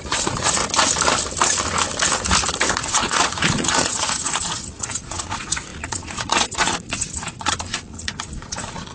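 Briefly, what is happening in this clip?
Red mesh fishing net, wet and holding a shrimp catch, rustling and crackling as hands shake and work it, with dense rapid clicks.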